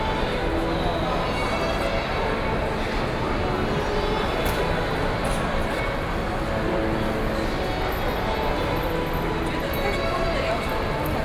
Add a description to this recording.
Sitting inside mall, Binaural recording, Zoom H6+ Soundman OKM II